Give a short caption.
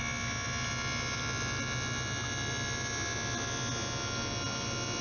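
Small liquid-circulation pump running with a steady, buzzing hum of many steady tones.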